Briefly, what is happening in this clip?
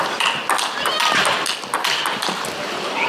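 Table tennis rally.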